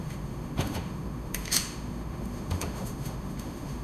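A few faint metallic clicks and clinks as a steel bolt and weld washers are handled and fitted together in gloved hands.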